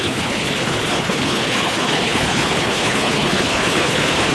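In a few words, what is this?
waterfall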